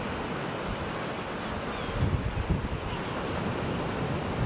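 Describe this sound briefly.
Small waves breaking and washing up a shallow beach: a steady wash of surf.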